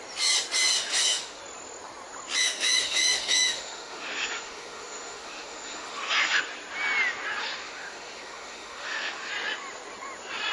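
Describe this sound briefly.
Wild birds calling over a steady background hiss: scattered chirps, a short trill and a run of falling whistles.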